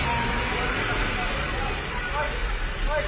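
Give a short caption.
A motor vehicle's engine passing close by, heard from inside a car.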